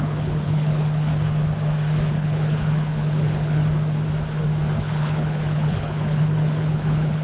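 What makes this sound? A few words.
boat engine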